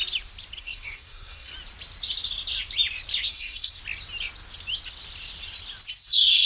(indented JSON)
{
  "title": "Sunday morning stroll",
  "date": "2011-04-10 13:52:00",
  "description": "Sunday morning, spring, birds, Barr Lane, Chickerell",
  "latitude": "50.63",
  "longitude": "-2.50",
  "altitude": "33",
  "timezone": "Europe/London"
}